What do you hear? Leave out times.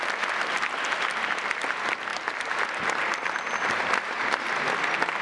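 A concert-hall audience applauding steadily, a dense even clapping.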